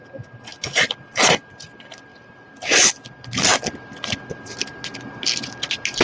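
A paper sticker packet being torn open and handled: a series of short rustling tears and crinkles with small ticks in between, and one louder, sharp rustle near the end.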